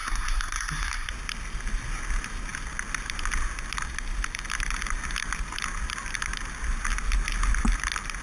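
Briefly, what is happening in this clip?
Mountain bike riding over a wet gravel and dirt track: tyres crackling and splashing on the wet ground, the bike rattling over bumps with many sharp clicks, and a low wind rumble on the bike-mounted camera's microphone.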